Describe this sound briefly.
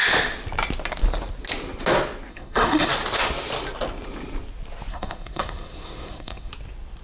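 Scattered clicks, knocks and rustles of a red plastic water pipe being handled and worked into an in-wall box.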